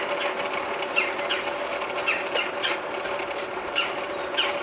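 Forge's electric blower running with a steady hum while the fire heats, and repeated short, quickly falling high chirps over it.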